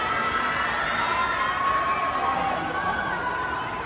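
Large crowd of fans screaming and cheering, many high voices overlapping in long held shrieks.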